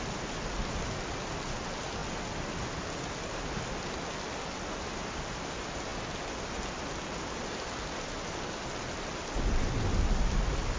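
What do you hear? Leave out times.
Steady rain.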